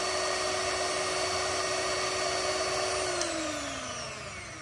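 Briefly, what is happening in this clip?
Miyako HM-320 electric hand mixer beating eggs in a bowl, its motor running with a steady whine.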